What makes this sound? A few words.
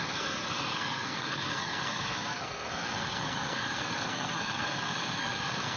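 gas torch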